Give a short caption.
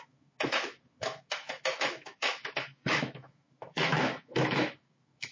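Metal trading-card tins being handled on a glass counter: an irregular run of quick clicks, taps and knocks as the tins are opened, shifted and set down.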